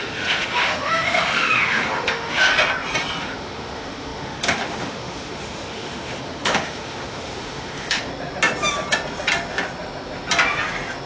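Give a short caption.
Metal spoon stirring a thick cream sauce in a large stainless steel pan, with scattered sharp clinks and scrapes as it knocks the pan's sides and rim.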